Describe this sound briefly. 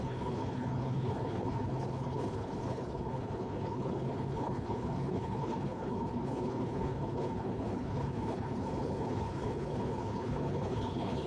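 Kolkata tram running on street track, heard from on board: a steady rumble of the wheels on the rails with a constant whine over it.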